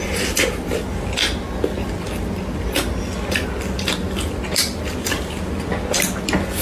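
Crisp crust of a pan-fried bun crackling in irregular sharp snaps as it is squeezed and pulled apart by hand, then bitten into near the end.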